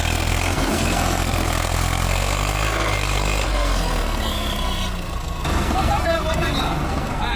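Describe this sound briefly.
Swaraj 744 FE tractor's three-cylinder diesel engine running steadily as the tractor drives over rough ground, rising and falling a little in loudness.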